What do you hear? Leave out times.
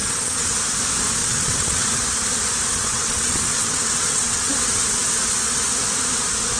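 Steady buzzing of a crowd of honey bees swarming over a stump. The bees are agitated and seem to be fighting among themselves.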